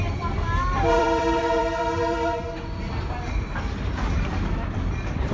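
Train horn sounding one steady blast of about a second and a half, over the low rumble of the passenger carriage rolling along the track.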